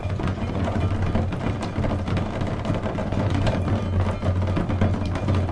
Rain as leaded falling petals (or an ancient shamanic sardinian ritual))
Province of Carbonia-Iglesias, Italy